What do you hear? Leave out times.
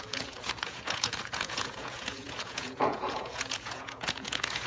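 Clear plastic bag of jigsaw puzzle pieces crinkling as it is handled: a dense run of small crackles.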